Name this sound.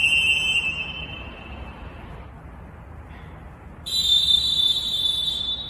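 whistle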